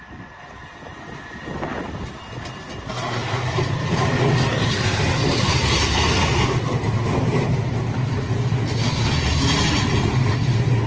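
A low-floor electric tram passing close by: the rumble of its wheels on the rails builds about three seconds in and then holds loud and steady.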